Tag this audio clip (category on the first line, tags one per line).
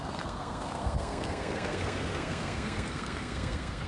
Soundscapes > Urban
tampere
vehicle
car